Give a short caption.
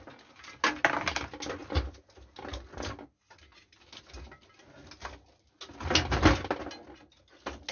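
Clattering, knocking and rustling of a CRT monitor's chassis and circuit boards being handled and pulled apart to free the picture tube. It comes in irregular bursts.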